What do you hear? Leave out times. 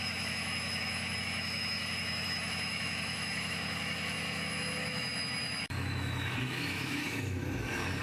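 Ford 6.0 Power Stroke V8 turbo-diesel running with a KC Turbos 10-blade turbocharger.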